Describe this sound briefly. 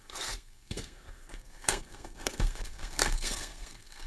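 Clear plastic shrink wrap being torn and peeled off a cardboard trading-card hobby box.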